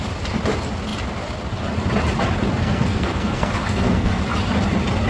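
Hailstorm: large hailstones and rain pelting down in a dense, continuous clatter of small impacts over a steady low rumble.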